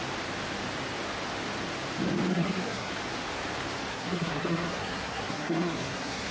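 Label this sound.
room tone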